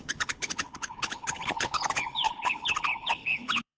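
Rapid sharp clicks and crackles mixed with short falling chirps, over a thin steady high tone; small animal sounds.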